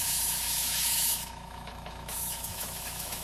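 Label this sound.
airbrush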